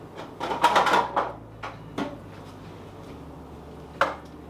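Stacked dark metal Norpro loaf pans clattering as they are fetched and handled: a rattle about a second in, then a few separate sharp knocks.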